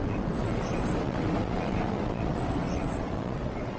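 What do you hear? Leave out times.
Seaside ambience: a steady rush of surf and wind.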